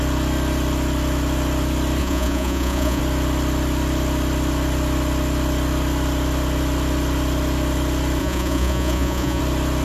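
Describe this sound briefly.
Wolfe Ridge Pro 28C log splitter's gas engine running steadily at constant speed, loud and unchanging.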